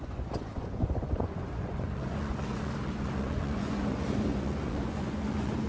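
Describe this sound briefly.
Wind buffeting the microphone over choppy water.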